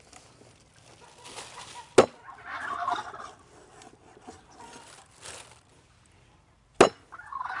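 Two sharp chops of a large knife cutting through rabbit meat onto a wooden cutting board, about five seconds apart. Poultry calls in the background, just after the first chop and again near the end.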